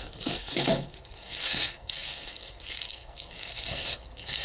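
Clear plastic wrapping crinkling and rustling as plastic-wrapped stainless steel cookware pieces are handled, in irregular bursts with a louder sharp crackle about a second in.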